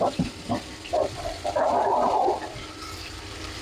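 A ladle stirring sliced onions in hot oil in a nonstick kadai: a few quick knocks in the first second, then about a second of scraping and stirring near the middle.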